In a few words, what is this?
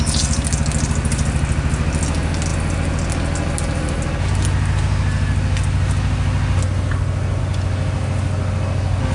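engine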